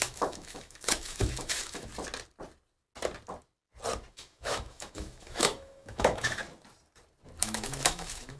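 Plastic wrapping crinkling and tearing, with short cardboard knocks, as a sealed trading-card box is unwrapped and opened by hand. The sound comes in quick irregular crackles, with a complete break about two and a half seconds in.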